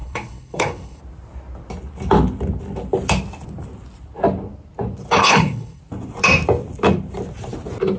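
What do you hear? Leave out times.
Handling noise from 3D-printed ABS plastic clutch parts and small metal hardware being fitted together: scattered clicks and taps of plastic on plastic and metal.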